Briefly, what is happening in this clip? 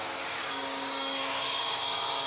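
Numatic Henry HVR200-12 vacuum cleaner on its high setting, driving an air-driven Airo turbo brush over carpet.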